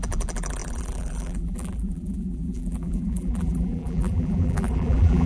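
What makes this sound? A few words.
drone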